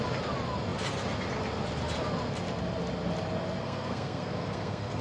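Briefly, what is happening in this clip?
Inside a Volvo 7000 city bus under way.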